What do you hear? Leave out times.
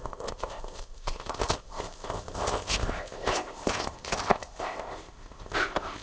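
Durian husk being pried apart by hand.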